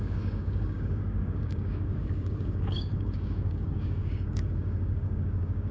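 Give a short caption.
Steady low rumble and hum, like a motor running nearby.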